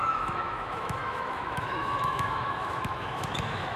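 Spectators chattering in a large gym hall, with a few dull thuds of a volleyball bouncing on the hardwood court.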